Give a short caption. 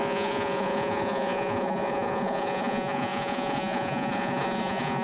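Racing motorboat engines running flat out, a loud steady drone with a hiss of spray and wind.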